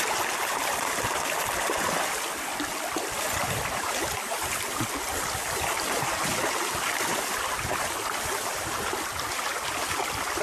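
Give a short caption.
A small creek trickling steadily, with rustling and footsteps as people and dogs push through long grass beside it.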